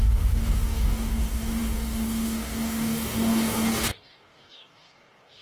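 A deep, steady rumble with a low hum held over it, cutting off suddenly about four seconds in.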